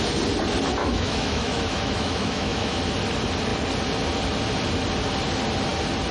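Underground metro train noise: a steady rumble and hiss with a faint steady whine, a little louder about half a second in.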